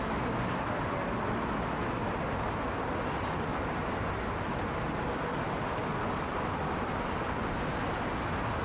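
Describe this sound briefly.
City street ambience: a steady wash of traffic noise.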